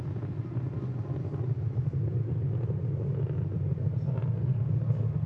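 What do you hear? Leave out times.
Sonic booms from a returning Falcon 9 first stage.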